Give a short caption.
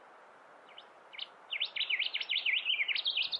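Male rufous whistler singing. A few soft single notes come first.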